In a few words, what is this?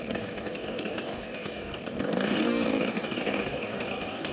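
dirt bike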